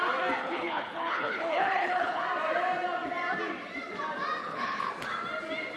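Indistinct chatter of several people talking at once, echoing in a large sports hall. One short sharp click cuts through about five seconds in.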